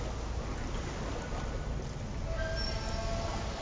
Dover, Kent, UK - Buoys in Dover Port
Metal buoys being struck by waves, some construction work going on in background.
October 2012